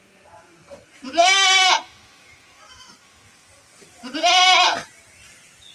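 Goat bleating twice, about three seconds apart, each call under a second long with a pitch that rises and then falls.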